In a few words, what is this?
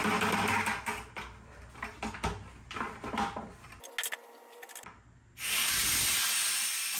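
air blow gun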